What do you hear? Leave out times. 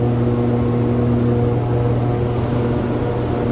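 Paint spray booth's air-handling fans running: a steady low hum with fainter higher tones that come and go.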